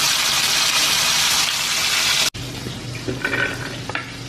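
Chicken thighs frying in hot oil in a cast-iron skillet: a loud, steady sizzle that cuts off abruptly about two and a half seconds in. A quieter stretch follows, with a few faint knocks.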